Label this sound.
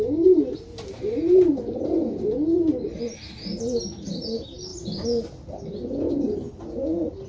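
pigeon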